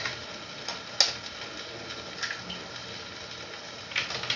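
Light clicks and taps of eggs being handled and cracked over a glass bowl. The sharpest comes about a second in, with a few more near the end.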